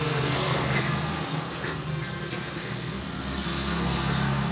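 Electric hair clipper running steadily close to the microphone, a low buzzing hum with a hiss over it as it cuts hair.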